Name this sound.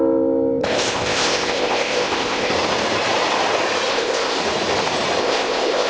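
freight train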